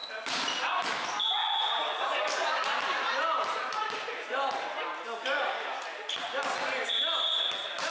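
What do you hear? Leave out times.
Indoor volleyball play in a reverberant gym: repeated thumps of the ball off players' arms and the floor, with players calling out.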